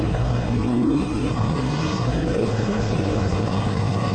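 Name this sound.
trolling motor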